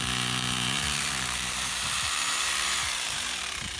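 Corded electric drill running with its bit pressed into a concrete roof: a steady motor whine that dips and picks up speed about a second in, then a rougher grinding as the bit works, easing off toward the end.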